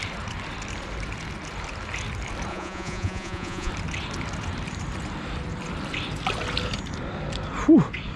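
Flowing river water with faint light ticks while a small trout is reeled in to the bank. About seven and a half seconds in, a brief loud sound that falls sharply in pitch.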